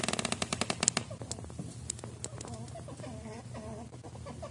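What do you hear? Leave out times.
Squirrels calling.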